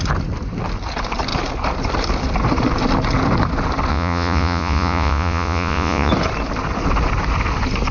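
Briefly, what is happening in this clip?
Mountain bike riding a dirt trail: tyre noise and wind rushing over the microphone, with sharp rattles and knocks from the bike over bumps.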